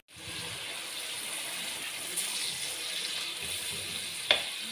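Chicken in tomato masala sizzling and bubbling in a metal kadai, a steady hiss, with one sharp knock of the spatula against the pan about four and a half seconds in.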